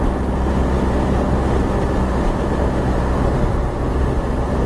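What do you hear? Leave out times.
BMW R 1250 GS Adventure's boxer-twin engine running at a steady cruising speed, with steady wind and road noise.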